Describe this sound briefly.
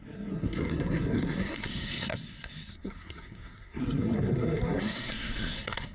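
A scuba diver breathing through a regulator underwater: a hiss on each inhale.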